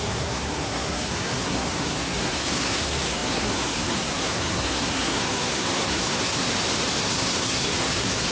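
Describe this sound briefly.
River water rushing over shallow rapids.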